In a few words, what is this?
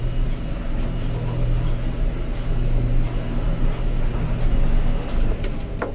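elevator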